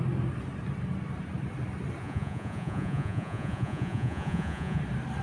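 Small motor scooter engines running close by, one passing, with a steady low engine drone throughout.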